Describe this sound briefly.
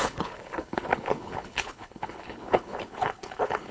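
Close-miked eating of japchae, stir-fried glass noodles with vegetables and meat.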